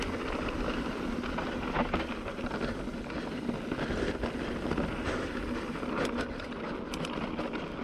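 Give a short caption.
Wind buffeting an action camera's microphone and knobby tyres rumbling over a dirt trail as a mountain bike rides along, under a steady low hum.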